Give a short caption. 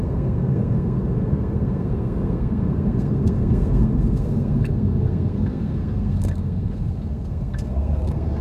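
Steady low rumble of a car driving on city streets, heard from inside the cabin: engine and tyre noise.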